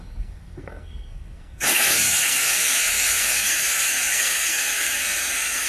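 Pressurised air hissing out of an Exprotrek inflatable stand-up paddle board's valve as it is opened to deflate the board. The hiss starts suddenly about one and a half seconds in, then runs on steadily, slowly fading as the board loses pressure.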